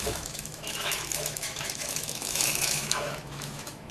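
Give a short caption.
Handling noise on a desk.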